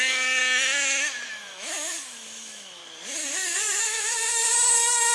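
Small nitro engine of a radio-controlled monster truck revving up and down under quick throttle changes. It eases off to a lower, quieter note about one and a half seconds in, then climbs back to a high, steady whine that grows louder as the truck runs at speed.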